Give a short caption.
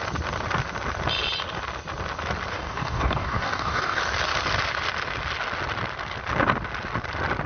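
Steady wind and road noise from a motorcycle riding along a road.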